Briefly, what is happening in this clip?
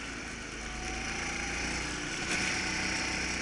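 Go-kart engine under way, its pitch rising and falling over and over as the driver accelerates out of corners and lifts off into them, heard from on board with a steady low rumble of wind and track noise.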